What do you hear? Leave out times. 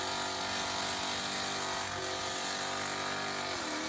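Citroen C1's 1.0-litre three-cylinder engine pulling hard under full acceleration, heard from inside the cabin.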